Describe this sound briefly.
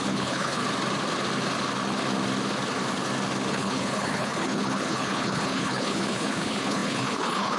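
Medevac helicopter running on the ground.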